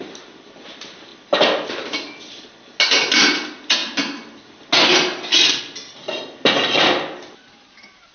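Kitchen pots and utensils clattering: four bursts of knocks and clanks, each about a second long.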